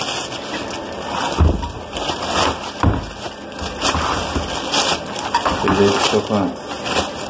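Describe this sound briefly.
Plastic wrapping and bubble wrap crinkling and rustling as it is pulled off a parcel by hand.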